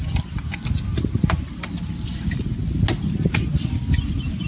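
Bare hands scooping and pressing wet mud and clay, giving scattered squelches and knocks, the loudest about three seconds in, over a low rumble and a steady high hiss.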